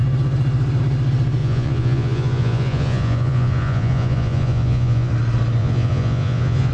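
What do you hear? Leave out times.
Diesel locomotive of a Metra commuter train standing with its engine running, a loud, steady low drone.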